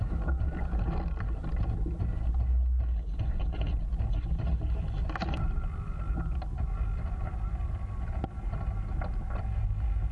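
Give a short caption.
Small radio-controlled sailing yacht under way, heard from a camera taped to its mast: a steady low rumble of wind and water, with scattered small ticks and splashes of water against the hull.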